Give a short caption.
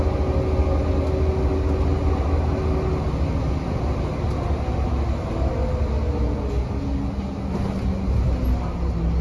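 2001 Nova LFS city bus with its Cummins ISC diesel engine, heard from inside the cabin while driving at speed: a steady low drone with road noise and several whining tones.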